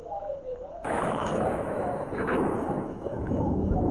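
Thunder: a sudden loud crack about a second in, going on as a rumble that grows heavier and lower toward the end.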